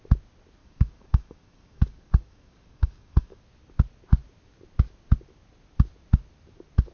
Hearbeat simulated by knocking against my sternum with my fist. First louder, then softer. Recorded indoors on a Zoom H1n.
beating, chest, heart, heartbeat